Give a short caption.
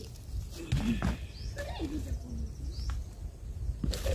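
Firewood sticks cracking and knocking a few times.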